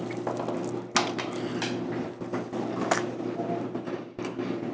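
Gloved hands breaking apart and handling a cream-filled sandwich biscuit, giving a few faint crackles and clicks over a steady low hum.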